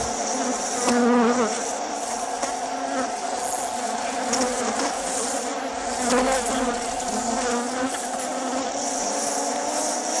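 A steady buzzing drone, swelling and wavering about a second in and again a little after six seconds.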